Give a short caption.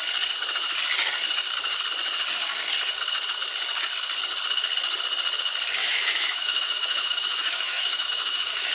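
Electric hand mixer running steadily with a high whine, its single beater churning cake batter in a plastic bowl.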